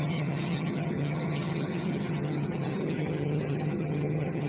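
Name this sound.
diesel engine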